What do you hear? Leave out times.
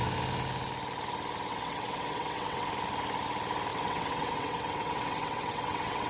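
Work Sharp Ken Onion Edition electric belt knife sharpener running with its fine belt: a steady motor whine with the abrasive belt rubbing along a knife blade drawn through the guide.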